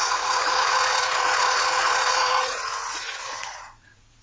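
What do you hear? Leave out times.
Electric facial cleansing brush running on its low speed, a steady buzz with a hiss of bristles on skin.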